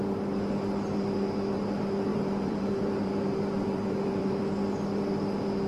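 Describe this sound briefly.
A steady electrical hum, unchanging throughout, with a faint high whine above it.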